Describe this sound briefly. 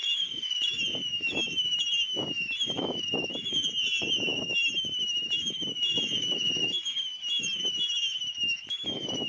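A 240-shot firework barrage cake firing a long salvo of whistles.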